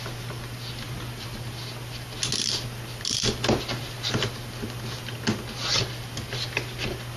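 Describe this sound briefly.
Small sharp clicks of hand tools and metal parts being worked on an RC truck's front steering knuckles.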